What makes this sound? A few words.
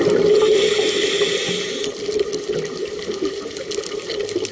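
scuba bubbles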